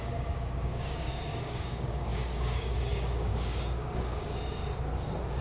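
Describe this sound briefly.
Electric commuter train running, heard from inside the passenger car: a steady low rumble with irregular clicks of the wheels over the rails. Thin wheel squeal comes and goes throughout.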